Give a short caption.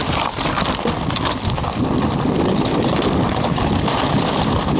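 Wind buffeting the microphone of a handlebar-mounted camera on a mountain bike riding down a rocky trail, over tyres crunching on loose stones and many small rattles and knocks from the bike.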